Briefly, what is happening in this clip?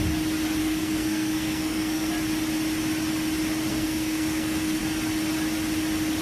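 Airliner cabin noise heard from a window seat as the plane rolls on the ground after landing. It is a steady hum with one constant low tone over a rumble that swells a little now and then.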